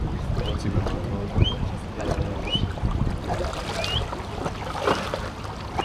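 Water sloshing and splashing at the edge of a wooden jetty as a large stingray rises at the surface, with wind rumbling on the microphone.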